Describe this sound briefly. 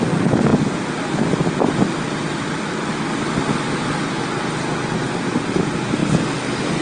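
Engines running steadily: a firefighters' portable petrol water pump pumping floodwater, and a recovery truck idling.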